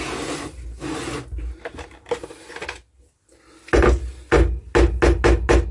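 The plastic top cover of a Homelite gas chainsaw is scraped and worked loose from the saw's body. About halfway through comes a quick run of sharp knocks, roughly four or five a second.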